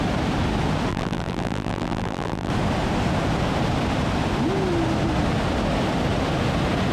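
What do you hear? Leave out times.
Steady loud rush of water from a rain-swollen mountain valley stream, with heavy rain.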